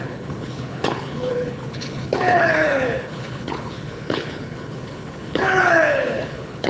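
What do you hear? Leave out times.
Tennis rally on a clay court.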